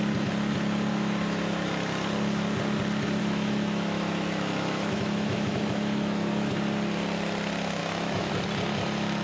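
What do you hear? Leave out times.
A large engine running steadily and loudly.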